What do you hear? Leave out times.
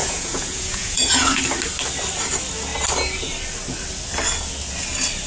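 Metal ladle scraping and clinking against an iron kadai and a steel bowl while scooping out coconut pieces fried golden in ghee, in scattered irregular knocks, a few ringing briefly, over a faint sizzle of the hot ghee.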